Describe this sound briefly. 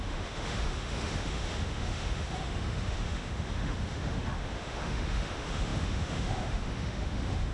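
Wind buffeting the microphone over the wash of sea waves: a steady low rumbling noise with a couple of stronger gusts.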